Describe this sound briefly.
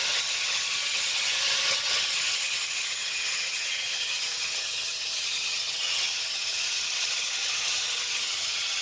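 Angle grinder with a cutting disc slicing through the sheet steel at the top of a Mk3 Ford Cortina's A-post, running steadily with its whine wavering a little as it bites.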